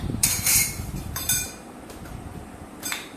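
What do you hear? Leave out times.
Thin cheap iron rods of a bookshelf frame clinking and knocking against each other and the plastic connectors as they are handled and fitted: about six sharp clinks spread through, with handling noise in between.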